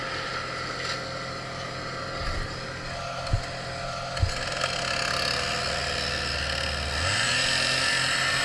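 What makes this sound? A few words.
chainsaw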